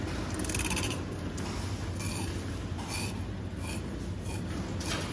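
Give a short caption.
Soft plastic dispenser bottle being squeezed as gear oil is fed into a motorcycle transmission's fill hole, giving several short crackles over a steady low hum.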